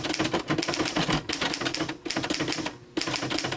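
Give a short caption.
1952 Remington Super-Riter standard desk typewriter being typed on.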